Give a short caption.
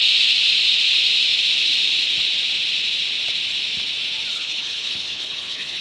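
Chorus of cicadas, a steady high-pitched buzz that slowly fades.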